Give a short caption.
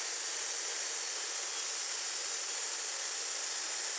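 Wood-Mizer LT40 portable band sawmill running and sawing through a cottonwood cant, a loud, steady, unbroken cutting noise.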